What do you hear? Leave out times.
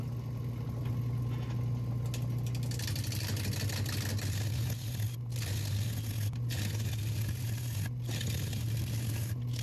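Wood lathe running with a steady low motor hum while a wet Sissoo (Indian rosewood) bowl blank spins.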